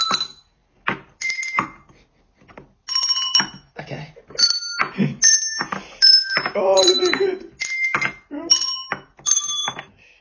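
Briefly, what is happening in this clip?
A set of colored tuned desk bells, pressed one at a time.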